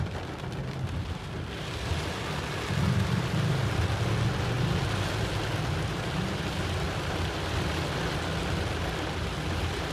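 Heavy rain pounding on a car's roof and windshield, heard from inside the moving car, with a low rumble that grows louder about three seconds in.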